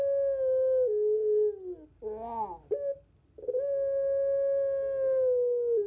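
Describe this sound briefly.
Puter pelung (domestic ringneck dove) calling.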